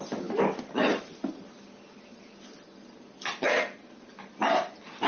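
Three-month-old pit bull puppy giving about five short, sharp barks, spaced irregularly.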